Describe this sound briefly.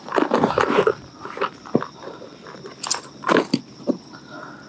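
Catfish thrashing against dry grass and leaves while held in a metal fish grip.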